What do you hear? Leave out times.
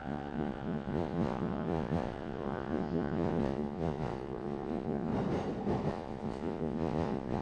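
Sound inside an E217-series commuter train car standing at a station.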